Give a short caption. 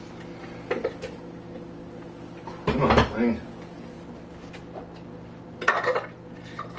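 Kitchenware handled off to the side.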